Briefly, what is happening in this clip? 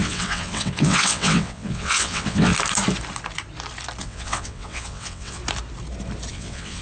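Floam slime full of foam beads being stretched, pulled apart and squeezed by hand, giving crunchy crackling and sticky tearing sounds.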